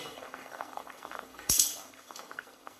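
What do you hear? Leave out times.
Water with green mango pieces simmering in a metal wok, a steady patter of small bubbles.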